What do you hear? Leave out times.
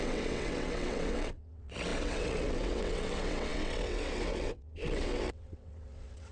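Reciprocating saw cutting through old, rotten wooden deck planking, running steadily with two brief stops.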